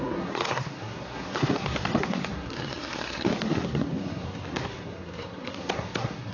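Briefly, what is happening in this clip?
Fireworks display: aerial shells going off in a string of bangs and crackling bursts.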